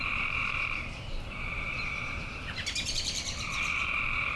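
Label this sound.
frog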